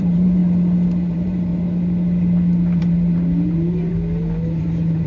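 Boeing 737-800 heard from the cabin: a steady engine drone with a deep rumble beneath it. In the second half, a fainter tone rises in pitch for about a second and a half.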